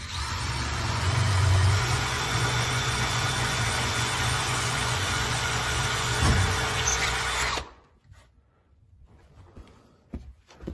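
DeWalt brushless cordless drill running steadily for about eight seconds, boring into a wooden door to fix a door-knob hole that was cut wrong, then stopping. A few light clicks and handling knocks follow.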